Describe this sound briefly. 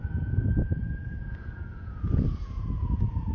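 A siren wailing in slow cycles.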